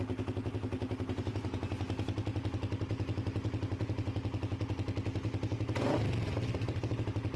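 Suzuki Raider 150 Fi's single-cylinder four-stroke engine idling through a VMAX aftermarket exhaust with its silencer insert fitted: a steady, rapid pulsing, with one brief rev about six seconds in.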